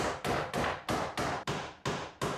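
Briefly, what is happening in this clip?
Claw hammer driving nails into wooden cladding boards.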